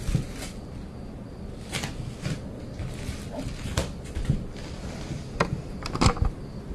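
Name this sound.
plastic toy pieces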